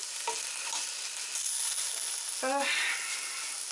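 Hot pickle brine sizzling in a wok, with a wooden spatula stirring and knocking against a stainless steel pot of fried pork and cucumbers. There are a few sharp knocks in the first second and a short rising squeak about two and a half seconds in.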